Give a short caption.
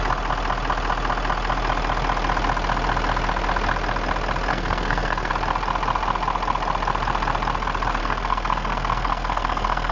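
Diesel engine of a Niigata rotary snowplow running steadily.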